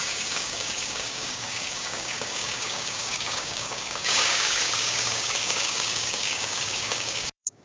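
Hot oil sizzling steadily as fish pieces fry in a steel kadhai; the sizzle turns suddenly louder about halfway through as another raw piece of fish is slid into the oil. It cuts off abruptly near the end, followed by a brief click.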